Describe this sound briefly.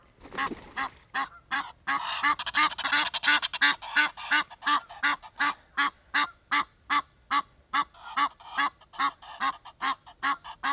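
Egyptian geese honking.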